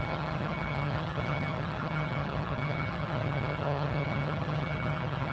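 Back-up alarm beeping steadily, one short high beep about every three-quarters of a second, over a heavy engine running low as a large Toyota forklift is driven onto a transport truck's bed.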